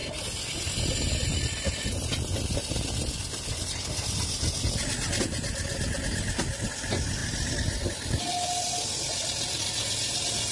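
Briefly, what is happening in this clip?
A lathe spinning a metal kadhai while a hand-held cutting tool scrapes and shaves its surface: a steady motor run with a rasping scrape over it. The scraping changes character several times.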